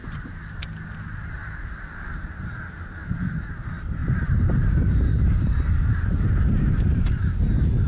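Wind buffeting the microphone, stronger from about halfway through, over a steady background of bird calls.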